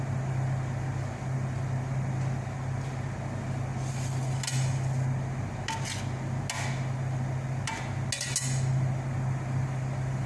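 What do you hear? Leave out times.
Scattered clinks and knocks of kitchen pots, pans and utensils over a steady low hum.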